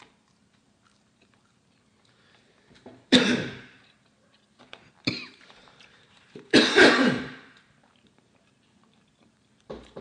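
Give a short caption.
Three loud coughs.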